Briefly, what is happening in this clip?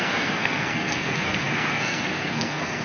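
Heavy rain falling steadily on a tiled rooftop terrace, gradually growing louder, with occasional sharp ticks of drops landing close by.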